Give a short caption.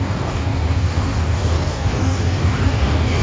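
Road traffic: vehicle engines running and passing, with a steady low engine hum underneath.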